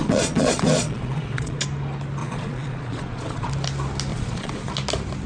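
Plastic snack bag crinkling and rustling as it is worked open by hand. There is a burst of loud crinkles in the first second, then scattered small clicks and rustles.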